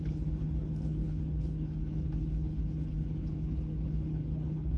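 Steady cabin noise of an airliner taxiing, heard from inside the cabin: a low rumble with a constant hum from the idling jet engines and airframe.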